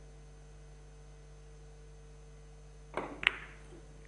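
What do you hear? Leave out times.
Carom billiard shot in a near-silent hall: a few sharp clicks of cue and balls striking.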